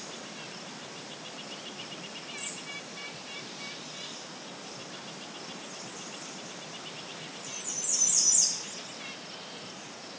forest daytime with birds and bugs 01
stood in the woods a little longer by Sharps Campground, Valentine Nebraska
birds, breeze, bugs, daytime, field-recording, forest, peaceful, stereo, wind